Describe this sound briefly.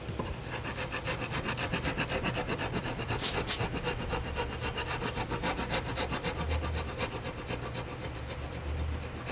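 Hand file rasping back and forth on the walnut of a rifle-stock repair in a long run of short strokes. A few sharp clicks break in.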